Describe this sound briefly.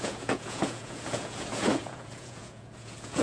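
Scattered short knocks and rustles of things being handled.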